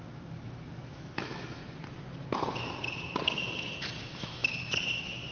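Tennis ball struck by rackets during a doubles rally, four sharp hits in all, the first about one and a half seconds in and the last near the end. Between the hits, sneakers squeak on the hard court.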